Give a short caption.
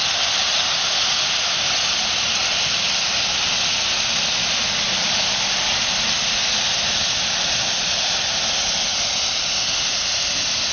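Steam locomotive exhaust from a departing train worked by LMS Jubilee 5690 Leander and Black Five 45407.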